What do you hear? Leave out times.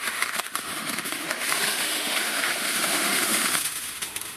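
Skateboard.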